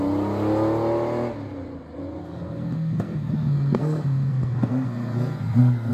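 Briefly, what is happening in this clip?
Historic competition cars accelerating hard uphill past the listener one after another, among them an air-cooled Porsche 911 flat-six. Each engine's pitch climbs and drops again and again as the car revs through the gears.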